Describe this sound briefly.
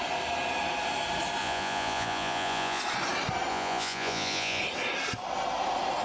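Vacuum motor of an upholstery extractor whining steadily as its clear nozzle is drawn across a cloth car seat, sucking dirty water out of the fabric.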